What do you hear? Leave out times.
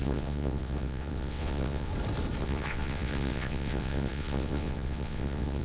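Wind buffeting the microphone of a bicycle-mounted camera, over the steady rumble of the bike's tyres rolling on a gravel road.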